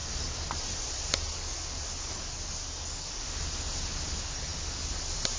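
Steady outdoor background hiss over a low rumble, broken by two short sharp clicks, one about a second in and one near the end.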